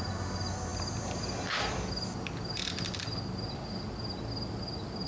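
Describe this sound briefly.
Insects chirping steadily in a fast, even pulse.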